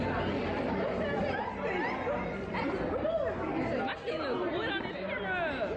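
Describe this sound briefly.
Many people talking at once, with overlapping voices and no single speaker standing out, in a large, busy room.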